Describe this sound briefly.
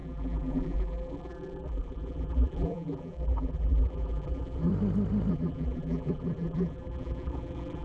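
Superbike engine running at speed in a steady drone.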